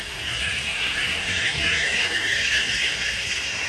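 Vintage-style open-wheel roadster's engine running at low revs as the car pulls slowly away, a low rumble under a hiss that swells and fades in the middle.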